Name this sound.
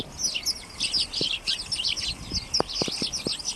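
sparrow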